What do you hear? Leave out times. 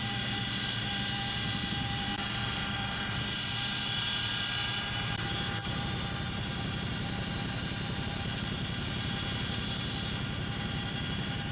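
Inside the cabin of a CH-47 Chinook tandem-rotor helicopter in flight: the steady whine of its twin turboshaft engines over a dense, low rotor beat.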